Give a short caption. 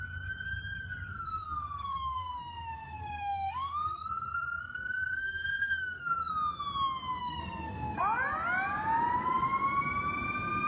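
Fire engine siren wailing.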